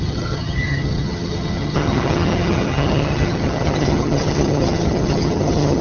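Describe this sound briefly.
New York City subway trains running through an underground station: a loud, steady rumble of steel wheels on rail, with several brief high-pitched wheel squeals.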